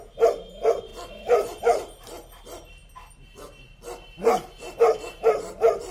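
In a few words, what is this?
dog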